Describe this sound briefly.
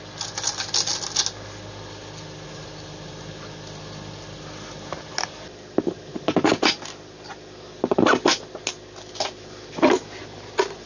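Steel threaded rods, nuts and washers being handled on a wooden workbench: scattered metallic clinks and knocks, a few of them much louder.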